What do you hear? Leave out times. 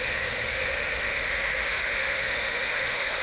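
Garden hose spray nozzle running water hard into a plastic coolant funnel, refilling the cooling system.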